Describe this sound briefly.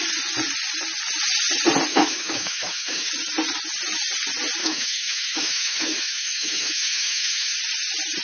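Crab pieces hitting hot oil in a metal pan and sizzling loudly.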